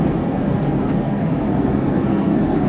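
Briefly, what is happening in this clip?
Car driving, heard from inside the cabin.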